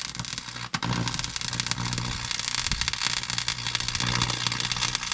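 Stick-welding arc crackling and sizzling steadily as a rod is burned onto the steel mill frame, the welder's current turned up after the rod had been sticking. A low steady hum runs under it, and the arc breaks off for an instant about half a second in.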